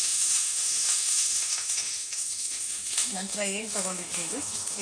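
Sliced onions and green chillies sizzling steadily in oil in a wok, with a steel spoon stirring and scraping against the pan, giving a few sharp taps.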